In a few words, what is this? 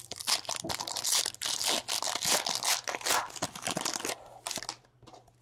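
card pack wrapper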